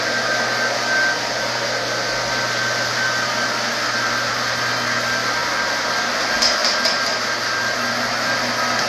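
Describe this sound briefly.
Single-disc rotary floor machine running steadily on a sanded hardwood floor, with its dust-extraction vacuum: an even motor drone with a low hum and a thin high whine held throughout.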